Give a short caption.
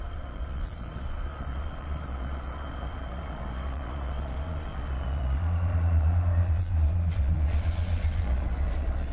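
Diesel-hauled freight train passing on a curve: the locomotive engine rumbles, loudest as it goes by, and the wagon wheels squeal against the curved rail with thin high tones that slide down in pitch. Steady rolling and clatter of the wagons on the track runs underneath.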